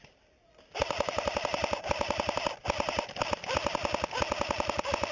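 Cyma AK74M electric airsoft rifle firing on full auto: a rapid, even clatter of shots over the whine of its motor and gearbox, starting about half a second in, in two long bursts with a short break about two and a half seconds in.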